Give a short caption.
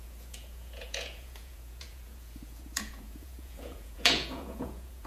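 Light metallic clicks and knocks from the lathe's handwheel and graduated dial as they are worked loose and slid off the feed screw.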